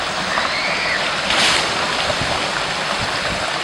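Shallow stream running steadily over rocks, with a brief splash of water about one and a half seconds in.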